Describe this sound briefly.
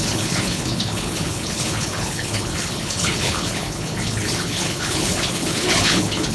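Water running from a handheld shower sprayer onto a dog's wet coat, rinsing out conditioner and splashing into a stainless steel grooming bath.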